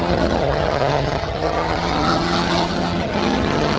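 Car engine and exhaust under hard acceleration: the revs climb, fall sharply at an upshift about half a second in, climb again and drop at a second upshift near the end.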